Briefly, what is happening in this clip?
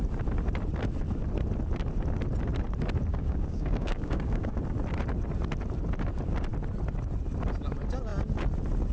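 Wind buffeting the microphone over a steady low rumble of a vehicle driving along a wet road, with a thin high whine throughout.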